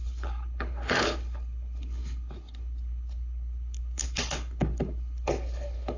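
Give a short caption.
Small plastic clicks and knocks as a car key fob's case is handled and a knife tip pries out its CR2032 coin-cell battery.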